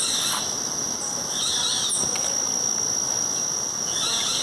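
Insects trilling in one steady high-pitched tone, with a few short, higher chirps and brief hissy patches over it.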